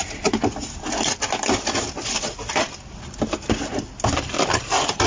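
Cardboard box being handled and opened: irregular clicks, taps and scrapes of the flaps and packaging, with a couple of dull thumps near the end.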